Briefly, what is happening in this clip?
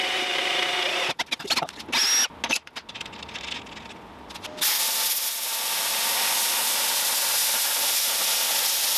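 Power tools working steel, heard as a string of short clips cut abruptly one into the next: stretches of loud hissing noise and steady motor whine.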